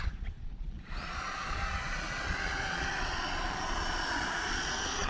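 Cordless drill: a short burst at the start, then about a second in it spins up and runs at a steady whine for about four seconds before stopping suddenly. Wind rumbles on the microphone underneath.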